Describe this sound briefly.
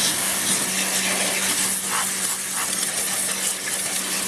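Dedra 1900 W electric pressure washer's high-pressure jet hissing as it blasts caked dirt off the steel underside of a lawnmower deck, with a steady low hum beneath.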